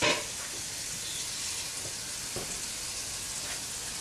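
Kitchen faucet running steadily into the sink, a hiss of water that cuts off suddenly near the end, with a brief knock about a quarter second in.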